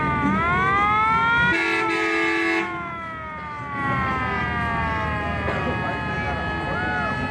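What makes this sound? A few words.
siren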